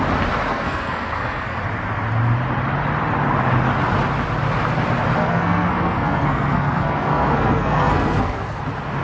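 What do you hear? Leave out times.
Street traffic.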